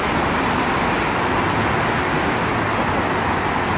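Steady noise of road traffic passing on the street.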